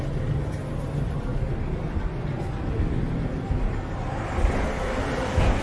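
Red articulated city bus pulling in alongside the platform, its engine rumble and tyre noise growing over the last couple of seconds, over steady street traffic.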